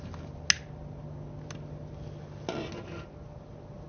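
A long-nosed utility lighter clicking as it lights a small alcohol burner: one sharp click under a second in, then a much fainter click about a second later, over a low steady hum.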